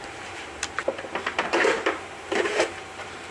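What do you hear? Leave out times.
Hands fitting clear vinyl drain tubing and a stainless hose clamp onto plastic fittings.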